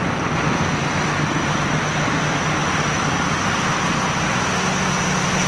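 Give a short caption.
Ultra-class mining haul truck running as it drives past, a steady heavy engine rumble with a thin high-pitched whine over it.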